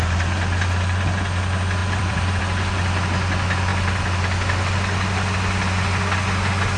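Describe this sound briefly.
John Deere crawler dozer's diesel engine running steadily as the machine pushes and levels gravel with its blade.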